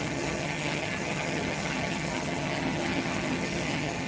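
Steady hum of running high-pressure processing plant machinery: a low drone holding a few fixed tones under a constant hiss.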